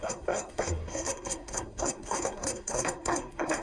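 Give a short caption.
Brass lock nut spun by hand up a threaded faucet shank against a metal mounting bracket, with a steady run of quick, irregular metallic clicks and rattles as the nut and bracket knock together while it is hand-tightened.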